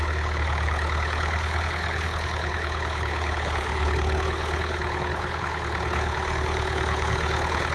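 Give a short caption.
David Brown 1490 tractor's four-cylinder diesel engine idling steadily, with no change in speed.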